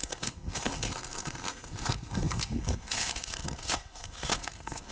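Cardboard toy box and its clear plastic dart tray being handled: irregular clicks, knocks and crinkling, with two sharp knocks about four seconds in.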